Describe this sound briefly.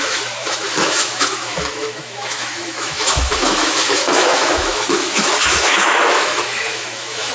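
Two grapplers in gis moving on a training mat: cloth rustling and scuffing in repeated short bursts.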